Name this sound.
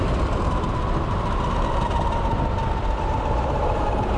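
electric motorcycle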